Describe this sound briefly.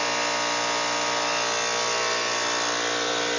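Electric upright air compressor running as it pumps up its tank: a loud, steady motor-and-pump drone with a whine.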